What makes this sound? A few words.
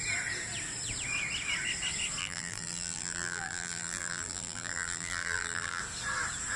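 bird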